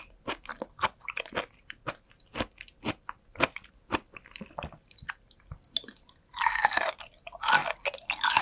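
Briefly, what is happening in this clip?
Close-miked chewing of raw beef liver: rapid crisp clicks and wet crunching.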